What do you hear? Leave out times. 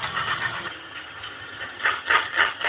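Hornby Large Prairie tank locomotive model's ESU LokSound micro sound decoder playing steady rhythmic steam exhaust chuffs through a small speaker, swelling and fading as the model runs.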